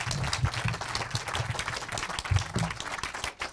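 Small audience applauding, individual claps distinct.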